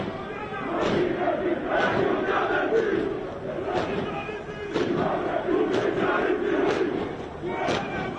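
Greek Air Force cadets chanting slogans in unison as they march, many men's voices shouting together in a steady rhythm with a sharp beat about once a second.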